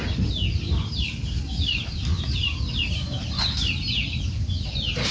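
Birds chirping: a steady run of short, high, falling peeps, about three or four a second. A brief rustle sounds near the end.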